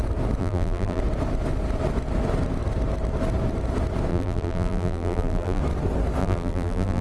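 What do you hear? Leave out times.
Subway train running steadily on surface track, heard from inside the front cab: a continuous low rumble of wheels on rails with a held whine that drifts slightly in pitch.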